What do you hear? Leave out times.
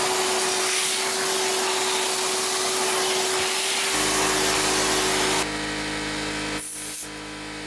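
Air-powered angle die grinder with a coarse rust-removal disc running with a steady hiss and whine, scrubbing surface rust off a rear wheel hub.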